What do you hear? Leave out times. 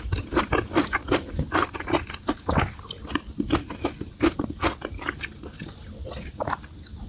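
A person chewing and crunching mouthfuls of sea squirt bibimbap close to the microphone, with wet clicks throughout and a few louder crisp bites.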